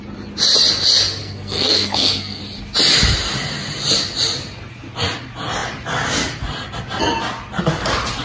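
A series of breathy puffs and snorts of air. The sharpest come about half a second in, one and a half seconds in and two and a half seconds in, and softer ones follow.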